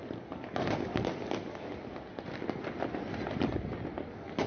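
Fireworks and firecrackers going off: a dense run of cracks and pops over a steady rumble, with one sharp crack near the end.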